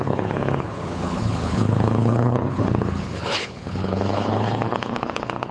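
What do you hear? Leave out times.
Heavy truck diesel engines with open exhaust pipes running and revving as the trucks pull away, the pitch rising and falling with gear changes.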